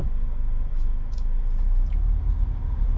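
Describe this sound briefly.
Low, steady rumble of a Daihatsu Xenia's engine and tyres, heard inside the cabin while driving slowly.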